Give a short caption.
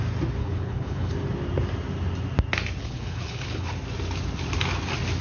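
Cardboard box opened by hand.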